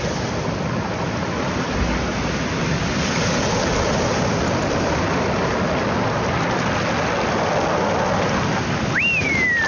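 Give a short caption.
Sea surf washing in steadily, with wind buffeting the microphone.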